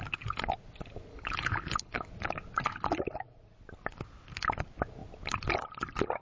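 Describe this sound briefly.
Water sounds around an underwater camera.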